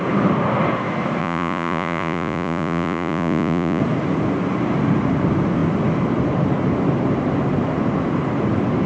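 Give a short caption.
Boeing 747-400's four Pratt & Whitney PW4056 turbofans at takeoff thrust during the takeoff roll.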